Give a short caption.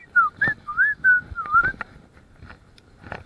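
Someone whistles a wavering tune in three short phrases.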